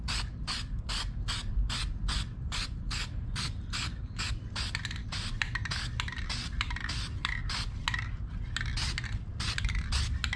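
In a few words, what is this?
spray paint can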